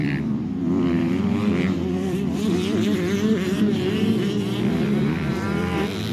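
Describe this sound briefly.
Several motocross dirt bikes racing round a dirt track, their engines revving up and down in overlapping waves as they accelerate, shift and pass.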